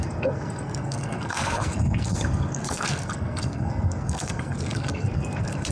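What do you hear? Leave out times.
Water trickling and dripping with small splashes, heard as a fishing handline is hauled hand over hand into a small boat, over a steady low rumble of wind and sea.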